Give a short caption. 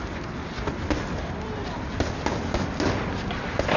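Boxing gloves striking a trainer's focus mitts: about a dozen sharp slaps, single hits and quick runs of three or four punches.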